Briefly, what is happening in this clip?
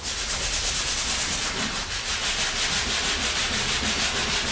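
Hand-sanding a Land Rover bonnet's bare metal panel.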